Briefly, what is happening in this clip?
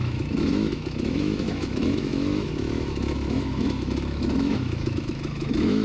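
KTM 250 dirt bike engine revving up and down continuously with short throttle changes while riding a rough trail, with rattling from the bike over the rocks.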